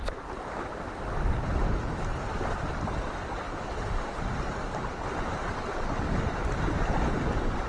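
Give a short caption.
Fast river current in high water rushing over a stony bed, a steady loud rush.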